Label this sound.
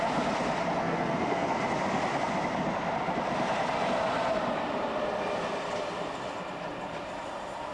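train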